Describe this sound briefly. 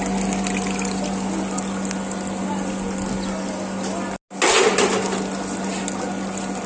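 Water trickling into an open water-cooler tank through its float valve, over a steady low hum.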